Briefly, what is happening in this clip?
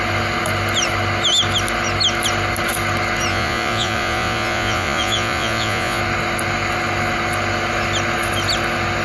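Quail chick peeping.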